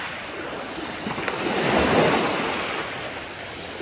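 Wind blowing outdoors, a rushing noise that swells about halfway through and eases off again.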